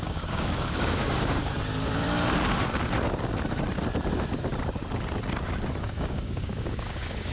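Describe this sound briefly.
Suzuki V-Strom 650's V-twin engine running under way, its note rising and falling, with wind noise on the microphone.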